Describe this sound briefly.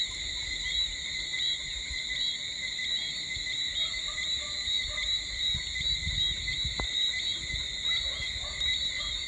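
Evening chorus of calling insects: a steady, high-pitched pulsing trill at several pitches.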